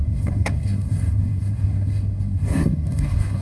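A pencil drawn along a wooden yardstick across paper: two faint strokes, one at the start and one about two and a half seconds in, with a small tap about half a second in. A low steady hum runs underneath.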